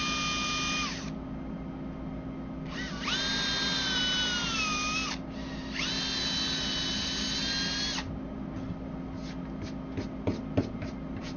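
Cordless drill driving #10 wood screws into a wood plank: three runs of motor whine, the pitch dipping partway through each run as the screw takes load. A few light clicks follow near the end.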